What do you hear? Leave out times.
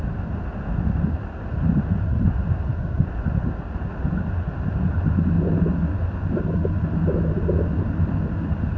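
Wind buffeting the microphone in uneven gusts, over a faint steady low drone of a distant engine.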